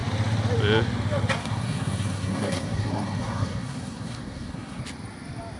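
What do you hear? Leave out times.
A motor vehicle's low engine hum with people's voices in the background.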